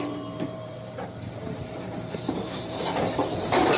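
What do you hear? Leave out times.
Loose objects sliding and clattering around a ship's cabin as the vessel rolls in a storm.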